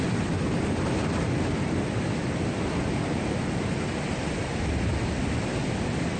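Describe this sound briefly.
Ocean surf breaking and washing over shoreline rocks in a steady rush, with wind buffeting the microphone.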